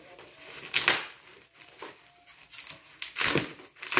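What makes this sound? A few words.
plastic wrap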